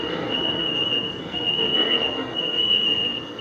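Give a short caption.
A New York subway train rumbles as it pulls out through the tunnel, fading with distance.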